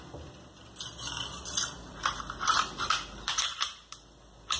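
Light metallic clicks and clacks of a Bersa pistol's parts being handled and fitted back together, several sharp clicks in quick succession in the second half. A soft rustle of cloth comes before them.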